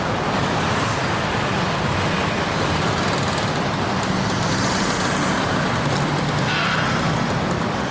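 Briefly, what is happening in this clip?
Steady road-traffic noise, a low rumbling hum with a noisy wash over it.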